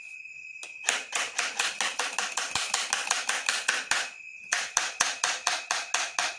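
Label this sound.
PVC pipe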